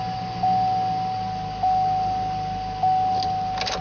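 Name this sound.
truck engine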